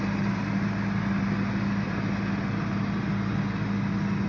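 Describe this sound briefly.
Diesel engine of a yellow tracked land-clearing machine running steadily at working revs, a constant hum with no change in speed.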